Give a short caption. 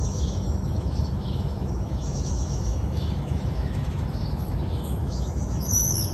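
Birds chirping and calling over a steady low outdoor rumble.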